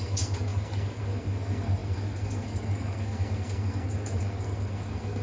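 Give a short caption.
A steady low hum.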